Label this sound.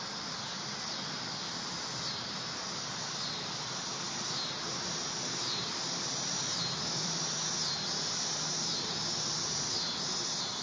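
insects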